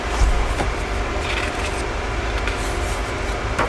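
Pages of a paperback book being turned and handled: a few soft paper rustles and light taps, with a low bump about half a second in, over a steady low hum.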